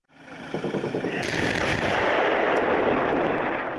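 A salvo of rockets launching from truck-mounted BM-21 Grad-type multiple rocket launchers: a dense, continuous roar with crackling that swells over the first second and a half.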